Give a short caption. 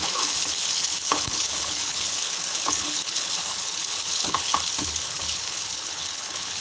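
A besan-coated bread slice sizzling steadily as it shallow-fries in oil in a frying pan. A metal spatula taps and scrapes against the pan several times.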